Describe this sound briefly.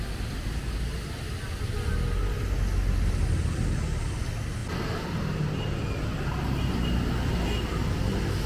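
Busy street traffic: cars and motorcycles passing with a steady low rumble of engines and tyres.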